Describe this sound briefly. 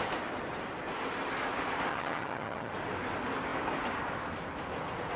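A train rolling past close by: a steady rush and rumble of steel wheels on rail that swells and eases a little.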